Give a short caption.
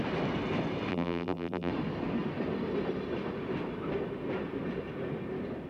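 Coal hopper cars of a freight train rolling past close by: a steady rumble of steel wheels on rail, with a run of wheel clicks over rail joints.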